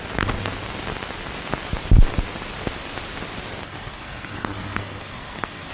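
Steady hiss of an old optical film soundtrack, with a few scattered clicks and one loud, low thump about two seconds in.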